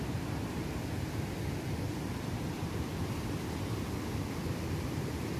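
Cold lahar from Mount Semeru rushing by: a steady, loud low rushing noise of a torrent of muddy water carrying sand and stones.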